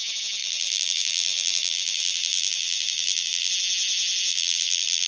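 Bear cicada (Cryptotympana facialis) singing at close range: a loud, continuous high buzz with a fast, even flutter.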